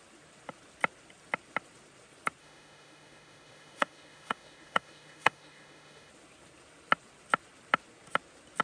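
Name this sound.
knocking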